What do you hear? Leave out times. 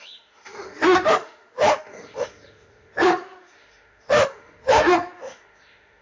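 Irish wolfhound barking repeatedly: dozens of loud, sharp barks, many in quick runs of two to four, with short pauses between the runs.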